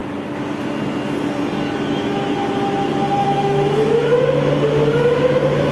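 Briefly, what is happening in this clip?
Madrid Metro Serie 8400 underground train at a station platform.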